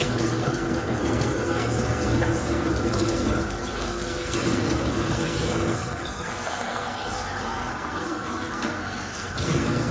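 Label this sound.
water tap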